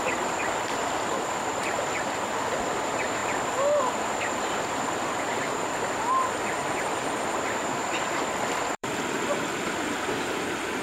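Shallow river running over stones as a faint, steady rush, with an insect's thin, steady high trill on top. Two short rising-and-falling calls stand out, about three and a half and six seconds in.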